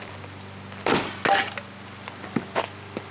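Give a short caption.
Poulan two-stroke chainsaw bucking a poplar log into stove lengths, its engine pitch rising and falling as it cuts, with a few sharp dips.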